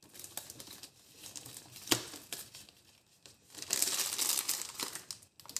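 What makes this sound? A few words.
rustling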